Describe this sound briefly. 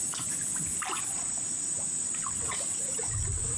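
Pond water sloshing and splashing as men wade chest-deep hauling a fishing net.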